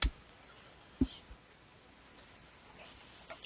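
Two sharp clicks about a second apart, then a run of faint taps: a computer mouse and keyboard in use while a web address is typed in.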